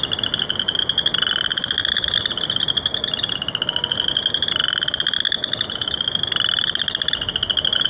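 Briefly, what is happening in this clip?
A chorus of chorus frogs calling.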